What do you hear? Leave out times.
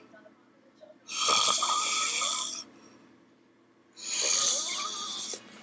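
A man snoring in his sleep.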